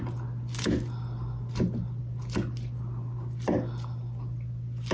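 Metal fork stabbing and tossing a large bowl of crisp romaine salad: about six short, sharp crisp clicks spaced roughly a second apart, over a steady low hum.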